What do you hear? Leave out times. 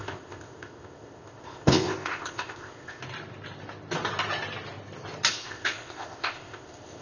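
Cables and connectors clicking and knocking against a computer case as hands route wiring inside it. Scattered light clatter.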